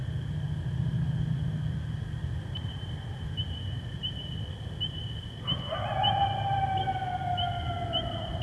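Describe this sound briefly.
Distant coyote howl.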